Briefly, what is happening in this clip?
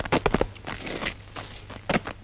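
Army boots striking the hard parade square in irregular steps and knocks, over a steady low hum from the old film soundtrack.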